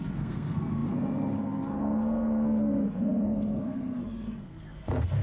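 Lion growling in a long, low, drawn-out rumble with a short break about three seconds in, then a sudden louder burst near the end.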